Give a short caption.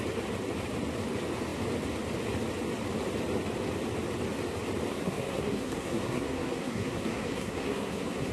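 Fast-flowing water of a narrow irrigation canal rushing and churning white close by: a steady, even rushing noise.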